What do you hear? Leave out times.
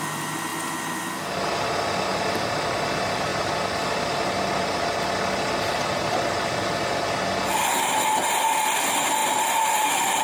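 Vertical lathe turning a rough cast iron pulley casting, with a cutting tool scraping across the iron over the machine's steady running.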